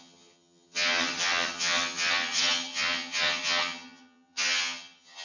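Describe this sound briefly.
Hammer blows on a sheet-steel panel, each strike ringing. A couple of strikes come first.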